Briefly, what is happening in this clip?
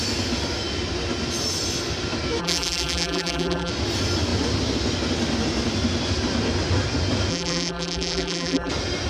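Freight train of hopper cars rolling past, a steady rumble of wheels on rail with clicks over the joints.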